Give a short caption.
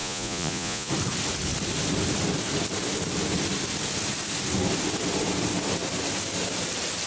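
Heavy rain pouring down.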